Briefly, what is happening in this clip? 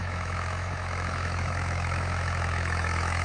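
Swaraj 855 tractor's diesel engine running in first high gear.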